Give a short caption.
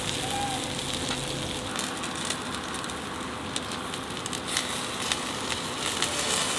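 Whole chickens roasting on a spit over hot charcoal, sizzling with a dense run of fine crackles.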